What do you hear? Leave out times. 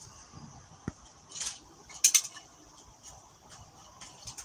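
Domestic pigeons cooing.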